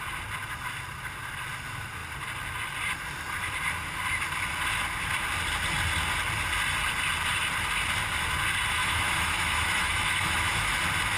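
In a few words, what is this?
road noise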